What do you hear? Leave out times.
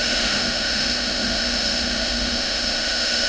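BMW F 650 GS motorcycle riding slowly, its engine a faint steady hum under an even hiss of wind and road noise.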